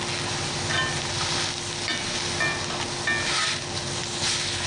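Button mushrooms sizzling in a hot cast-iron skillet, with metal tongs clinking against the pan several times as they are turned.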